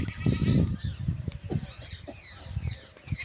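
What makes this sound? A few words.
goat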